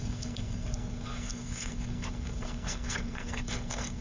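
Irregular small clicks, taps and scrapes of hands handling plastic bottles and a slime container, over a faint steady hum.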